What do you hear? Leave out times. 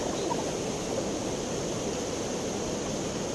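Steady rushing of flowing river water.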